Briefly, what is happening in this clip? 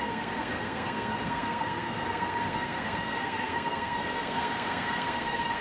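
Locomotives running at a station platform.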